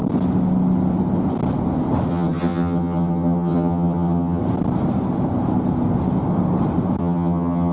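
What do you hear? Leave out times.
Dennis Dart single-deck bus under way, heard from inside the saloon: the diesel engine's steady hum over road and tyre noise, its pitch stepping up and down a few times as the bus drives on.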